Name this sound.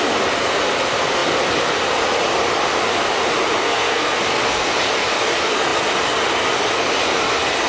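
hair dryer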